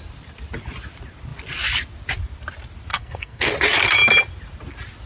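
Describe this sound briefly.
Scattered clicks and rustles of a person walking through leafy undergrowth and brushing against foliage.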